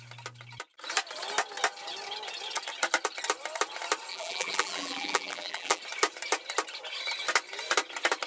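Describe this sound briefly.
G90E stud-welding dent puller working a creased truck bedside.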